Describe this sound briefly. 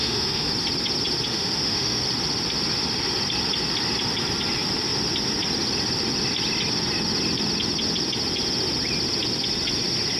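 Steady, high-pitched insect chorus over a low background hum.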